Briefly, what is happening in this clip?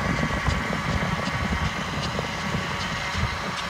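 A herd of Thoroughbred horses galloping over dry dirt: a continuous, irregular patter of many hoofbeats.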